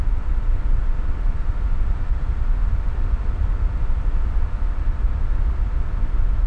Sound effects > Objects / House appliances
ZOOM WSU-1 vs Bubblebee Windkiller windtest with fan
I am using the ZOOM H5 recorder, first with the ZOOM WSU-1 windjammer, and secondly with the Bubblebee Windkiller. The fan blows directly to the head of the microphone, which lies on a box. I first apply the low setting on the fan, followed by the high setting.
Windkiller, ZOOM